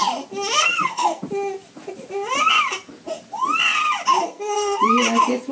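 A two-month-old baby crying in about five separate wails, each rising and falling in pitch.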